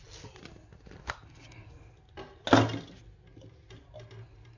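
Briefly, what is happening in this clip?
Plastic humidifier parts and their wrapping being handled on a table: a run of irregular clicks, knocks and clatters.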